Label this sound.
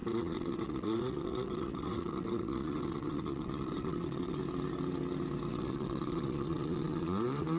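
drag car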